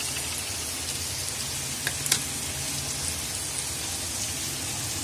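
Mutton pieces sizzling in oil and spices in a karahi as they are browned (bhuna), with a couple of sharp clicks of the spoon against the pan about two seconds in.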